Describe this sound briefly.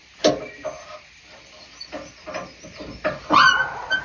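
A few sharp knocks.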